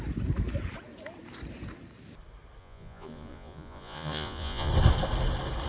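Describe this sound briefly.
Water splashing as a child jumps into shallow sea water.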